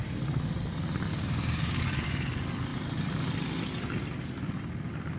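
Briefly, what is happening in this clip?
A line of motorcycles riding past one after another, their engines running steadily, the sound swelling several times as individual bikes go by.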